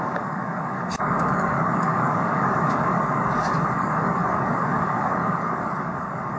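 Steady jet airliner cabin noise in cruise: the constant rush of engines and airflow, with a few faint clicks.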